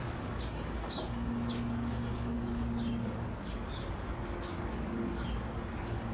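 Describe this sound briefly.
Wind chimes ringing continuously, their high tones overlapping and sustaining over a steady hiss, with short bird chirps scattered throughout.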